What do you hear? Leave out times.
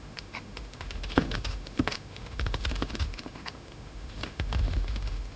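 A utility knife blade cutting and shaving a bar of soap.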